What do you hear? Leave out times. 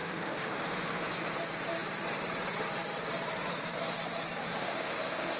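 Diesel engine of a small walk-in mini combine harvester running steadily as the machine cuts and threshes grain.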